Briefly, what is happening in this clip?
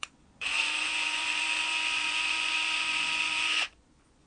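Small cordless electric screwdriver whining at a steady pitch as it backs out the screws of an airsoft pistol's hop-up chamber. It runs in three bursts.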